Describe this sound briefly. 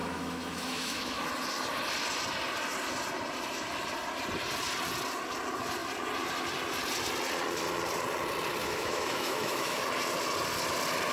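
Turbine-powered Vario scale RC helicopter flying: the whine of its small gas turbine together with the rotor, its pitch sliding up and down as the model moves.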